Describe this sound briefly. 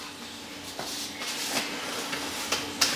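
Plastic protein tubs being handled: screw-top lids twisted off, lifted and set down, giving a series of sharp clicks and knocks with scraping between them.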